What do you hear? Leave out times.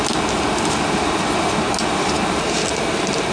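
Plastic action figure being handled in gloved hands: a handful of light, sharp plastic clicks from its parts and joints.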